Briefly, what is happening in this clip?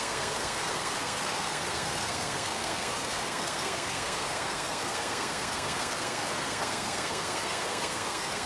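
Steady rain falling, an even hiss of rain with no break or change.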